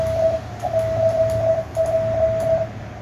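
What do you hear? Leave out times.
Morse code (CW) from a portable ham radio transceiver: a single steady mid-pitched beep keyed on and off in short and long elements.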